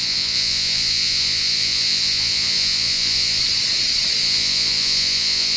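Steady, high-pitched buzzing of a cicada chorus, unbroken and even, with a low rumble of wind on the microphone beneath it.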